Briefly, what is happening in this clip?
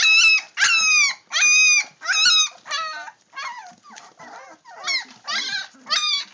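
A litter of young puppies whining and crying, many short high-pitched cries overlapping, each rising and falling in pitch.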